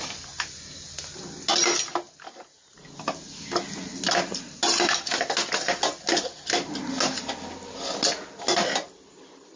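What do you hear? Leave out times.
Steel ladle clanking and scraping against a stainless steel bowl and a pressure cooker as raw chicken pieces are scooped across: irregular metallic clatters, some sharp and loud.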